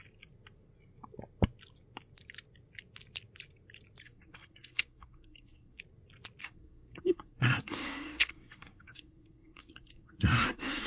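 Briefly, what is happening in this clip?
Close-miked wet mouth sounds performed as a vampire biting and feeding at the neck: a dense run of sharp lip and tongue clicks with sucking and chewing noises.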